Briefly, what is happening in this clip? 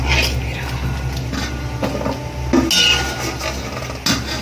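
Metal spoon clinking and scraping against a metal pot while boiled potato strips are scooped out of the water, with scattered sharp knocks.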